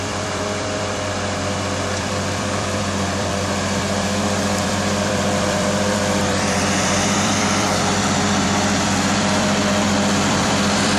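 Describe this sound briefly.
New Holland tractor's diesel engine running steadily under load, driving a rear-mounted straw chopper that shreds and spreads stubble.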